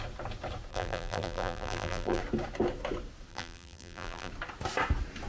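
Irregular light clicks and taps of small CPU-cooler mounting parts (mount bars, risers and screws) being handled and fitted onto a motherboard, with a louder knock near the end.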